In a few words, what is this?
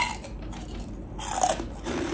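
chewing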